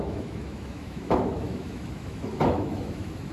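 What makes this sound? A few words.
footsteps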